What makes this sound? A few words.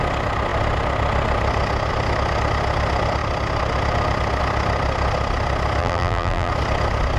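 tractor engine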